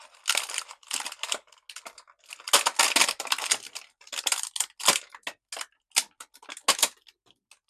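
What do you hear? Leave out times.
Toy packaging being opened by hand.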